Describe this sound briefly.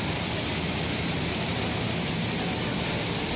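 Grain-cleaning plant machinery running: a steady, loud mechanical noise with a low hum underneath.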